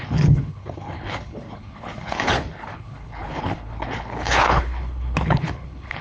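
Meat cleaver chopping into and prying apart a coconut's fibrous husk: one sharp chop about half a second in, then several rough crunching scrapes as the husk is split and worked loose.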